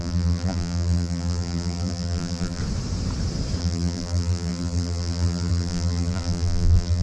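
Wind rumbling on the microphone, with a steady high-pitched chirring of insects behind it.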